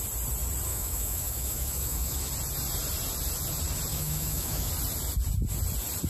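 Wind buffeting a headset microphone: a steady low rumble under a hiss, with a brief stronger gust about five and a half seconds in.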